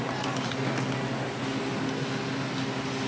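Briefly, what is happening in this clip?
Steady mechanical hum holding several low tones.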